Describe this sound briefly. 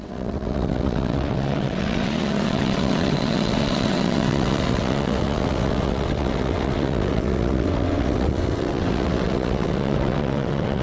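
Predator Ghost 212cc single-cylinder kart engine running at speed.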